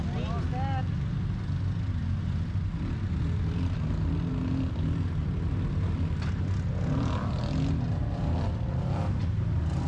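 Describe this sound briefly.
Side-by-side UTV engine running with a steady low drone while driving along a trail.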